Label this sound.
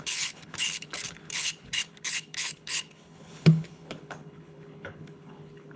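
metal scraping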